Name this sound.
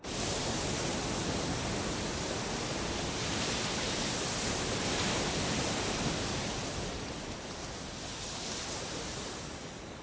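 rushing noise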